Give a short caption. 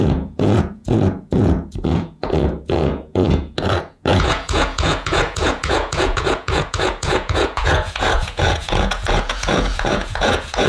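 Hand files rasping back and forth over a small cast-metal lever from a vintage bread slicer, first with a flat file and later with a needle file.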